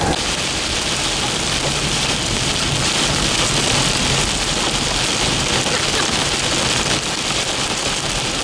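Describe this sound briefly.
Heavy rain in a severe thunderstorm: a loud, steady rush of rain, driven by strong wind gusts, with a low rumble under it through roughly the first two-thirds. The sound shifts abruptly a few times at cuts between shots.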